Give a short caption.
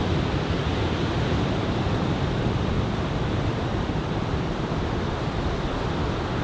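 Ocean surf from chest-high typhoon swell.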